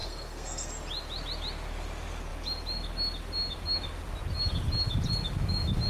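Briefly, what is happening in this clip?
Small songbirds calling: quick high chirps and short down-slurred notes, repeated in runs, over a low steady hum.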